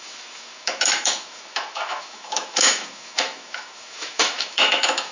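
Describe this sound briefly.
Chuck key turning the jaw screws of a four-jaw lathe chuck while a square part is centered by eye.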